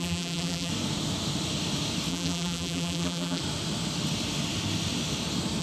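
Thai red curry with coconut milk simmering in a non-stick pan on an induction hob: a steady bubbling, sizzling hiss.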